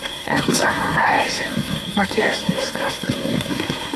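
Spotted hyenas chewing and tearing at a carcass: irregular crunches and rips, loudest about a second in, over a steady high cricket trill.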